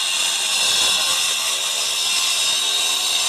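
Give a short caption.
Milwaukee M18 Fuel 9-inch cordless cutoff saw with its stock segmented diamond blade cutting wet through a concrete paver: a steady high-pitched whine with a gritty grinding hiss.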